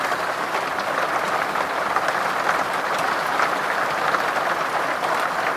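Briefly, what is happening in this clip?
Steady rain falling on a motorhome's roof and windows, heard from inside, with scattered ticks of single drops.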